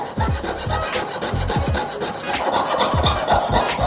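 Jeweller's piercing saw cutting out a small pendant at a workbench, in quick repeated back-and-forth strokes.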